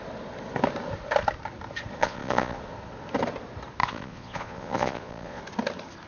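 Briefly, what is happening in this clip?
Skateboard on a concrete mini ramp: sharp clacks and knocks of the board and trucks.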